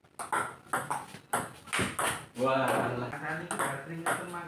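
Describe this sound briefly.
Table tennis rallies: the ball clicking off the paddles and bouncing on the table in quick, uneven runs of sharp ticks, with short breaks between points.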